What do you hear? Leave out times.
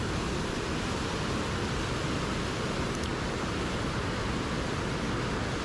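Fast headwater mountain stream rushing, a loud, steady, even noise.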